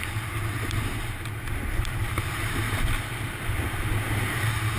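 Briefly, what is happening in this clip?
Snowboard sliding down a ski slope, its base and edges scraping over hard, chopped snow, with wind rumbling on the helmet camera's microphone.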